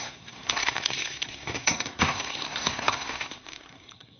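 Packing paper and plastic parts bags crinkling and rustling as a hand rummages through a shipping box. The rustling dies away near the end.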